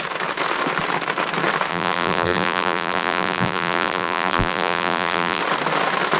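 Steady rain falling, an even hiss with a few faint clicks and a small knock.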